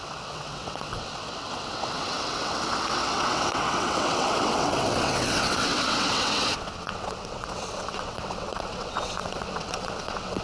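Steady rain with dripping drops. A swell of hiss builds through the first half and cuts off abruptly about six seconds in. After that, many small separate drop ticks stand out.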